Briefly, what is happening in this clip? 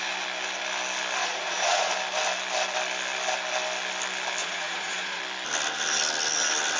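Lathe running while a hand-held turning tool cuts into a spinning bowl blank of epoxy resin with autumn leaves cast in it: a continuous scraping hiss of the cut over the motor's steady hum, with louder surges as the tool bites.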